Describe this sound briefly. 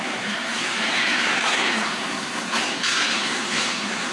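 Sounds of ice hockey play in an echoing rink.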